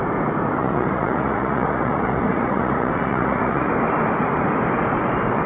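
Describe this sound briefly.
Very heavy rain pouring down in a steady hiss.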